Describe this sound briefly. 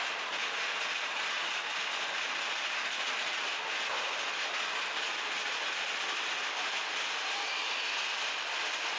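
Roller coaster train running along its track, heard from on board: a steady loud rumble with a fast rattle of wheels and cars.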